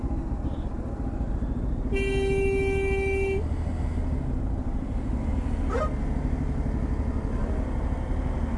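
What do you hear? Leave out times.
Bajaj Pulsar N250's single-cylinder engine running at crawling speed in heavy traffic.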